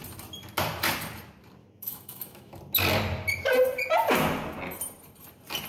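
A wooden door's knob and lock rattled and knocked while someone tries to unlock it with a key, in sharp clattering bursts about half a second in and again from about two and a half to four seconds in, with a brief squeak in the second burst.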